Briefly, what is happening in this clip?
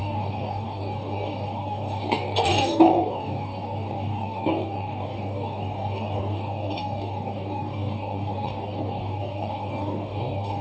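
Metal clinks and knocks as tools and hands work on a dry-cleaning machine's pipework and fittings.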